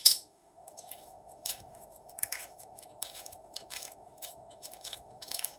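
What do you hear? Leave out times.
Sharp plastic clicks and irregular crinkly crackling from a plastic makeup highlighter compact being opened and handled, with a faint steady hum underneath.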